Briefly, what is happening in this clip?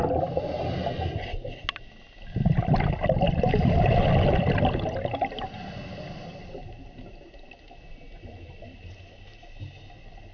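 Muffled underwater water noise as a camera is carried through lake water by a swimming diver.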